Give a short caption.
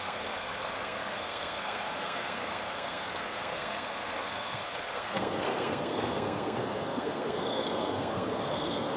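Outdoor ambience of steady high insect trilling.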